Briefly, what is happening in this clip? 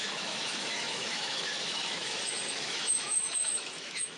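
Crowd noise in a street: a steady, dense din of many people.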